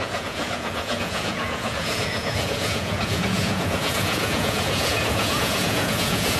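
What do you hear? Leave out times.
LNER Peppercorn A1 Pacific steam locomotive 60163 Tornado, a three-cylinder engine, approaching and passing at slow speed.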